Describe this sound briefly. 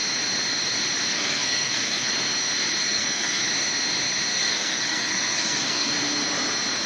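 SEPECAT Jaguar jets' twin Rolls-Royce Turbomeca Adour turbofans running on the ground.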